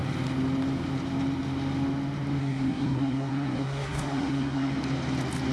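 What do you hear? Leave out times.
Claas Jaguar self-propelled forage harvester chopping grass, its diesel engine and chopper running steadily under load, with the tractor hauling the silage trailer alongside.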